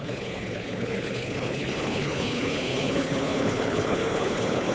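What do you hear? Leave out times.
Yamaha R1 sport bike's inline-four engine heard on board, revving and pulling through the gears, its pitch climbing and dropping back again and again, over steady wind rush.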